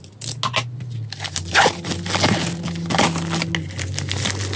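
Plastic shrink wrap being torn open and peeled off a sealed CD album: crinkling and crackling with irregular sharp rips, loudest about two seconds in.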